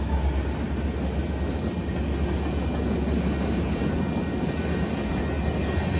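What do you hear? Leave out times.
Union Pacific freight train's diesel locomotives sounding their horn at a grade crossing.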